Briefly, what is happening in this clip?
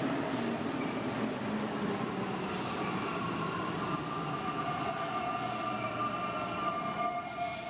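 Alstom NS-93 rubber-tyred metro train running into the platform and slowing to a stop.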